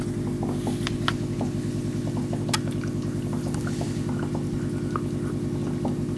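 Aquarium pump humming steadily, with scattered faint clicks and drips of water.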